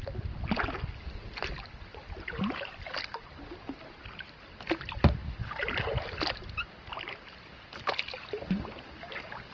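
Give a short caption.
Kayak paddle strokes.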